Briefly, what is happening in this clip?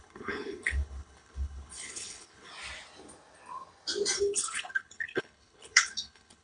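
Water poured by the cupful into a cooking pot of chopped greens, in several separate pours, with sharp clinks of the cup against the pot.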